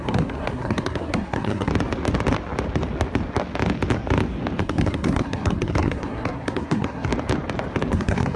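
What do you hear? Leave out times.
Fireworks display.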